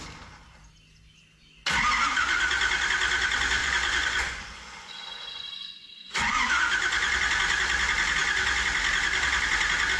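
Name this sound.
car engine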